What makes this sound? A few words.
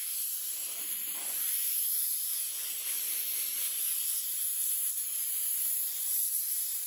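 air blow gun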